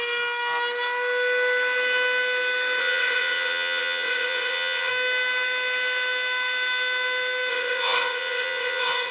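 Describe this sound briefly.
A small benchtop machine tool runs an end mill through the metal chassis of an N scale Atlas Dash 8 locomotive.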